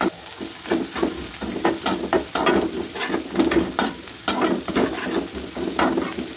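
Sliced onions with ginger and garlic sizzling in hot oil in a wok, while a metal slotted spatula stirs and scrapes them against the pan in repeated strokes, about twice a second. They are being fried until the raw smell goes.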